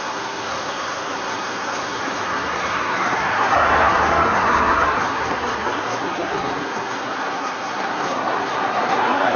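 Outdoor background noise that swells and fades twice, with a low hum and faint high ticks.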